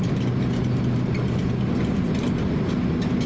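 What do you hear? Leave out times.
Cabin noise of a Boeing 767-300 taxiing: the engines' steady low hum at taxi power, with scattered light clicks and rattles from the cabin.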